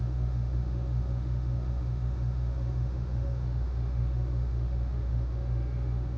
all the mornings of the ... - may 13 2013 mon